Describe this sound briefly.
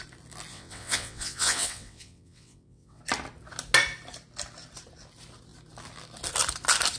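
Gloved hands unboxing a plastic surprise capsule: foil and plastic wrappers crinkling and tearing, with sharp clicks and taps of the hard plastic capsule halves and small toy pieces being handled and set down.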